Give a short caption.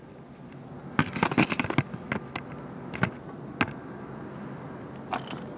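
Handling noise as a camera is set down and adjusted on a concrete floor.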